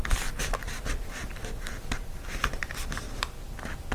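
Fingers pressing and rubbing glued cardstock down around a candy dome's base, the paper rustling with many small, irregular crinkling clicks.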